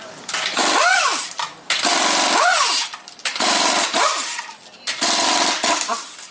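Pneumatic impact wrench hammering on wheel lug nuts in four bursts of about a second each, the air motor's pitch rising and falling within each burst as a nut breaks loose and spins off.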